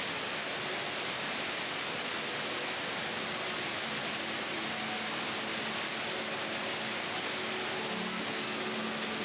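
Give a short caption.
Steady, loud rush of the Rain Vortex, a tall indoor waterfall pouring from a glass dome's opening into a round pool below. Faint low held tones sit underneath at times.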